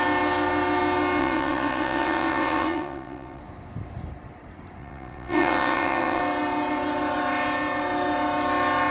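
Ship's horn of the Great Lakes freighter James R. Barker sounding two long blasts, each a chord of several steady tones: the first is already sounding and ends about two and a half seconds in, and the second starts a couple of seconds later and holds for about four seconds.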